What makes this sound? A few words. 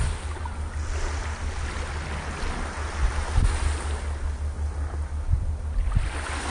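ocean waves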